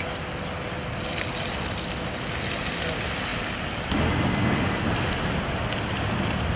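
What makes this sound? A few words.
hose spray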